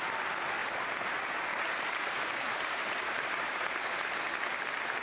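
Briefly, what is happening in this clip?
A large crowd applauding, steady and sustained.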